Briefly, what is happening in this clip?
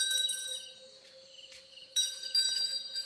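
Onappottan's small hand bell shaken rapidly, a bright continuous jingling ring.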